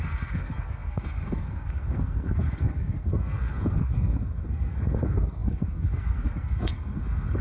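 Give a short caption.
Wind rumbling on the microphone.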